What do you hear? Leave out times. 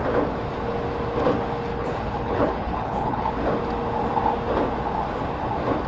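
Inside a JR Central 313 series electric train's motor car, running at a steady speed.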